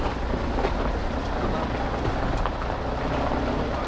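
Car driving along a gravel dirt road, a steady low rumble of engine and tyres with wind on the microphone and a few faint ticks.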